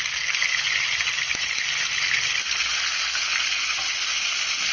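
Sturgeon fillet frying in hot oil in a Teflon pan: a steady sizzle.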